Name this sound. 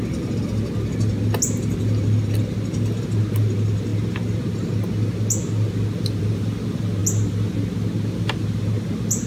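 cardinal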